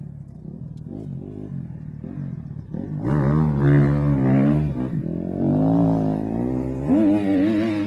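Kawasaki KX250F motocross bike's four-stroke single-cylinder engine, faint for the first few seconds, then much louder from about three seconds in, revving up and down as it rides.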